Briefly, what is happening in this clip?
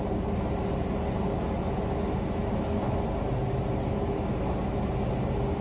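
Crane engine running at a steady drone, heard from the operator's cab.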